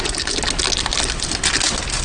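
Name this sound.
hand tools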